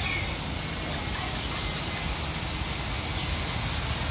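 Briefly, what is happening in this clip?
Outdoor garden ambience.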